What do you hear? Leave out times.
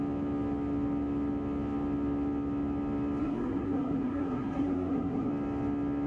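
Airbus A321-211's CFM56-5B3/P turbofan engines at climb power, heard from inside the cabin: a steady drone with a strong low hum and several higher held tones over rushing noise.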